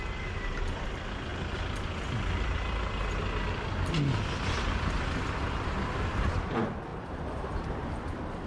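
Street traffic passing close: a heavy vehicle's engine rumble that eases off about six and a half seconds in. Two sharp knocks break through, the louder one about six and a half seconds in.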